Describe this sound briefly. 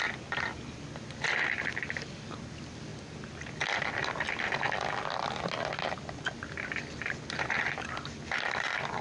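Gumballs rolling and clattering down the plastic spiral chute of a toy gumball machine into its tray, in several separate runs of clicks and rattles with quieter gaps between.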